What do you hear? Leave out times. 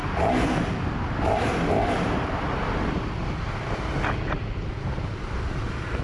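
KTM 1290 Super Duke R's V-twin engine running while riding, under heavy wind noise on the microphone.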